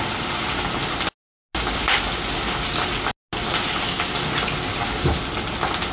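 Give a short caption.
Corned beef hash frying in its own fat in a skillet.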